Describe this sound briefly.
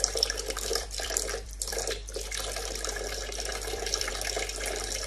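Kitchen faucet running a thin stream of water into the sink, splashing steadily.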